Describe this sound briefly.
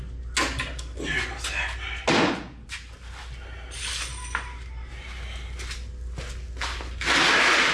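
Hands-on work at the engine.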